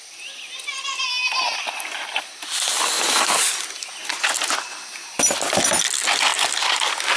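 Rustling and clattering of cardboard packaging and swing set parts being handled, growing louder and busier over the last two seconds. A brief, high, wavering call sounds about half a second in.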